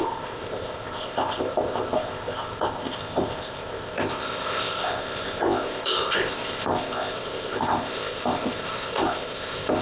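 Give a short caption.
A wooden spatula stirring ground spices into chopped tomatoes frying in oil in a non-stick kadai: a steady sizzle, broken by irregular knocks and scrapes of the spatula against the pan.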